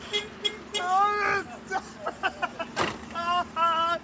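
Refuse collection lorry's engine running with a steady hum while the vehicle stands still, with a few clicks and short, high, pitched sounds over it.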